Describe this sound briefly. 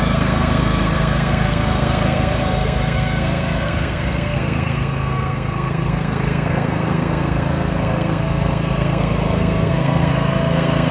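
Small engine of a motorized roofing material cart running steadily as the cart is driven along.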